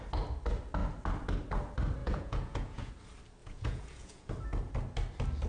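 Hands handling seasoned raw pork ribs on a work surface, making irregular soft taps and dull thuds, a couple every second.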